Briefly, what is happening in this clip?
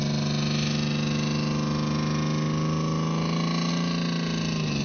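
Kettenkrad's Opel 1.5-litre four-cylinder engine running. Its speed creeps up slightly.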